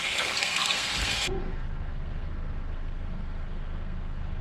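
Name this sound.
water tap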